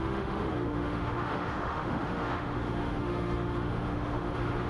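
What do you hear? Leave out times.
Suzuki SV650 V-twin engine cruising at highway speed under heavy wind rush on the microphone.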